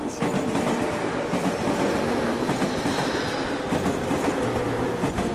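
A JR 201 series electric commuter train passing close by at speed, its wheels clattering over the rail joints in irregular clicks over a steady rushing noise.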